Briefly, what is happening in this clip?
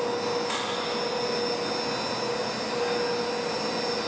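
Colliery winding engine running with its large rope drum: a steady mechanical whine carrying several held tones.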